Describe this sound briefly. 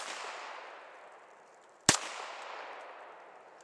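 Ruger Mark III Hunter .22 LR pistol firing five shots: three in quick succession, a pause, one more.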